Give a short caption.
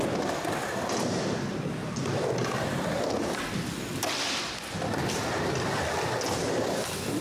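Skateboard wheels rolling on wooden ramps, with the hard clacks and thuds of board impacts and landings.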